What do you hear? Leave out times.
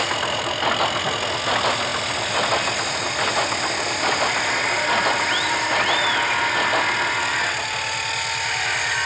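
Metal-fabrication workshop din.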